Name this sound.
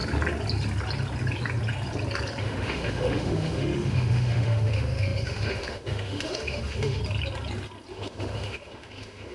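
sizzling syrup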